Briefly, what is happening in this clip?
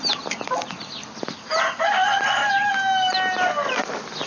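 Chickens clucking and pecking, with many sharp taps on a plastic dish of mealworms. A rooster crows a few times.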